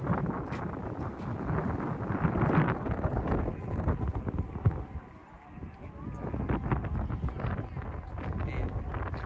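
Wind buffeting the microphone on an exposed hilltop: a loud, gusty low rumble that eases for about a second midway, with people's voices in the background.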